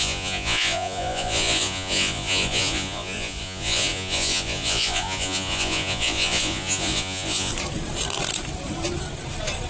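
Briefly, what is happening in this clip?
Knife blade scraping and cutting into a stick of white school chalk: faint crisp scratches and small snaps at irregular intervals.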